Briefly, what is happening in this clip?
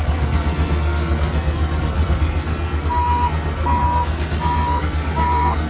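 Ingersoll Rand SD-110D road roller's diesel engine running steadily as the machine drives.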